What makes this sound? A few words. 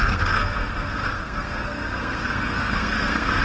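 motorcycle engine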